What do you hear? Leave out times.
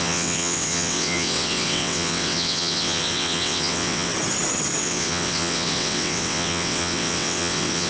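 Forest ambience: a steady high-pitched insect drone.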